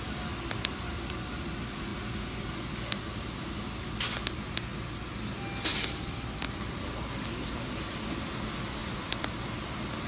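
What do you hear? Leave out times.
Subway train rumbling steadily, heard from inside the lead car as it pulls out of the station into the tunnel, with scattered clicks and rattles.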